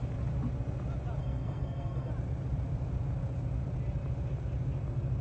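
Armoured vehicle's engine running steadily, a low pulsing drone, with a man's voice calling out briefly just after the start and again near the end.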